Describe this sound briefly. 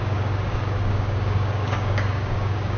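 Steady low electrical hum.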